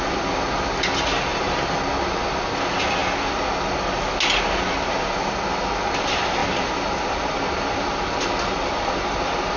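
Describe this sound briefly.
Steady roar of a commercial gas wok burner heating a wok of oil, with a few sharp clinks of metal utensils.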